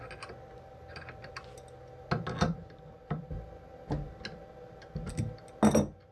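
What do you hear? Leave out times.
Steel adjustable wrenches clicking and knocking against a CNC router's collet nut as it is loosened to extend the bit. The clicks are scattered and irregular.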